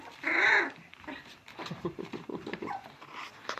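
A litter of two-and-a-half-week-old standard poodle puppies whimpering and squeaking, with one louder cry about half a second in, then many short, quieter squeaks and grunts.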